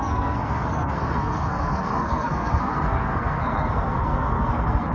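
Wind rumbling on the microphone over a steady outdoor hiss, with a small bird singing a rapid, even trill for about two seconds starting about a second in, after a few short high chirps.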